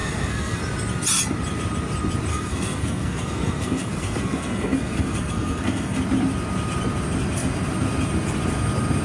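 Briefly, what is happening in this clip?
Train noise.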